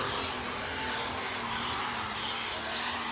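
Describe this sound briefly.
A competition pulling tractor's engine running flat out during a pull, a loud, steady, high-revving note over a wall of noise.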